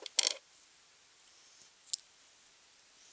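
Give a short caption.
Plastic Lego bricks clicking and clattering as they are handled, fitted together and set down on a wooden tabletop. Scattered sharp clicks.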